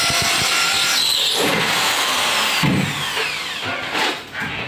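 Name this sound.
power drill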